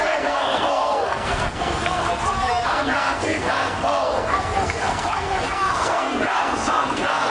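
A marching crowd of protesters shouting slogans, many voices at once.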